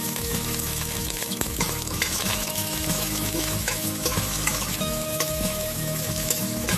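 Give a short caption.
Garlic and sliced red onion sizzling in hot oil in a stainless steel pot. A metal spoon stirs them, scraping and clinking irregularly against the pot.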